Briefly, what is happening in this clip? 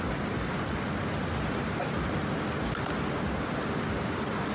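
Water from a hose spraying onto a pickup truck and running off, with drips and splashes.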